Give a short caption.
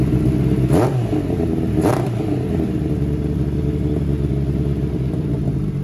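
1986 Suzuki GSX-R750's oil-cooled inline four with a Yoshimura exhaust, running loud at idle and blipped again and again.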